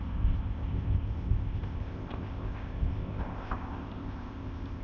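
Steady low rumble of outdoor ambience, with a faint steady hum that fades out about half a second in.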